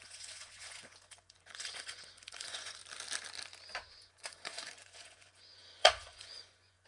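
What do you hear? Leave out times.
Hands opening and handling a cardboard candy box, its packaging rustling in short spells.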